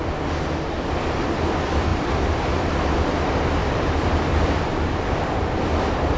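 Steady running noise of an 81-717.5 metro car, heard inside the passenger car as it travels through a tunnel: a deep rumble under a rushing hiss, growing slightly louder after about a second.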